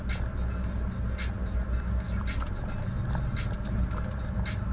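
Car cabin road noise at a steady cruise: a continuous low rumble of tyres and engine, with frequent short, irregular ticks and rattles.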